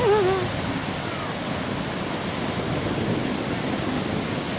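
Steady wash of breaking surf. A brief wavering cry sounds just after the start.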